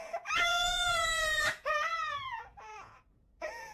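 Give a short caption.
A baby crying in long wails, about nine of them with short breaks for breath, each cry high-pitched and dropping in pitch as it trails off.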